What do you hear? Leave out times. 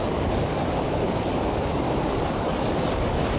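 Steady rushing of river water spilling over a low weir close by, even and unbroken throughout.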